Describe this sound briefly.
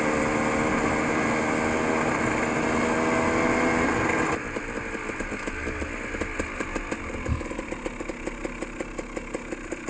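Dirt bike engine running under throttle with its pitch rising a little.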